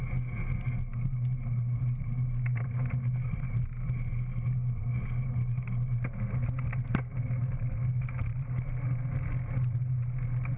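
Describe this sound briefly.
Scott dual-suspension mountain bike's rear tyre rolling along a concrete path: a steady low hum of tyre and riding noise, with occasional short ticks.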